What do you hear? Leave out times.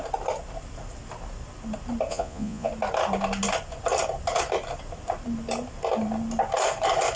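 Wooden coloured pencils clicking and clattering against each other as a hand sorts through a loose pile of them on a desk.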